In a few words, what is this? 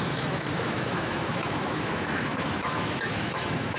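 spoon on wok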